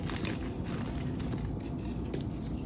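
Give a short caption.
Hands crushing and crumbling dusty dyed gym chalk reforms: a continuous dry crunching and rustling of powder, with scattered sharp cracks as lumps break apart.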